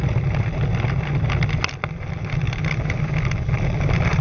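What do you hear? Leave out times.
Wind buffeting the camera microphone and water rushing and splashing past the hulls of a Prindle 16 catamaran sailing at speed.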